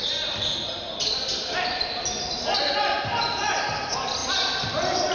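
Game sounds on a basketball court: a ball bouncing on the hardwood floor a few times, with short squeaks of sneakers on the court.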